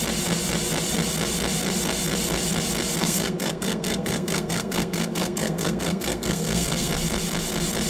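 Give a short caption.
Laser engraver at work marking a silver coin.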